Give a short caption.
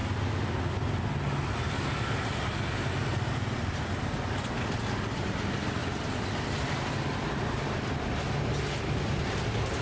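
Steady street traffic noise: motor vehicles running by in a continuous low rumble.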